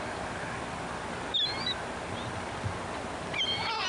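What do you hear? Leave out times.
Gulls squawking.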